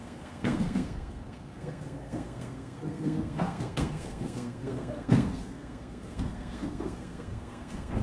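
Bare feet shuffling and bodies thumping on grappling mats during a jiu-jitsu exchange: a string of irregular dull thumps, the loudest about half a second in and again about five seconds in.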